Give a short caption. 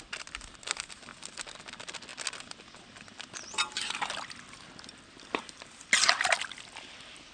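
A metal ladle stirring raw chicken wings through a wet curry marinade in a wok.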